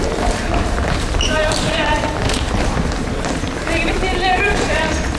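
Indistinct voices talking in a large hall, over a steady low hum, with a few short clicks and knocks.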